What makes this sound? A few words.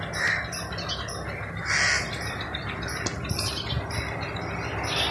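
crow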